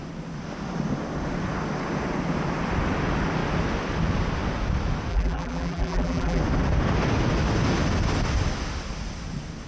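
Ocean surf breaking on a sandy beach: the wash of the waves builds, is loudest about two-thirds of the way through, then fades as the water runs back. Low wind buffeting on the microphone underneath.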